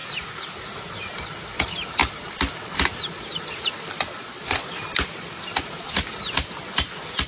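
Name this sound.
hammer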